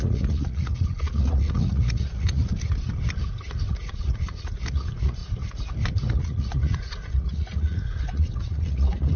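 Hand-operated survival water filter pump being worked, with many small clicks and liquid trickling as water comes through into the bottle. Gusting wind rumbles on the microphone throughout.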